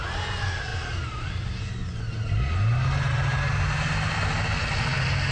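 Snowmobile engine running as the machine crosses a snowy slope. About two and a half seconds in it revs up, and it holds the higher pitch after that.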